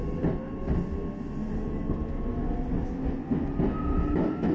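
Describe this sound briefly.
Kintetsu 6400 series electric train with a SiC VVVF inverter pulling away from a station.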